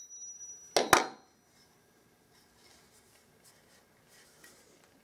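Claw hammer giving two quick taps, about a second in, to a wooden wedge in a wooden dado plane, seating it to lock the nicker iron. Faint handling of the plane follows.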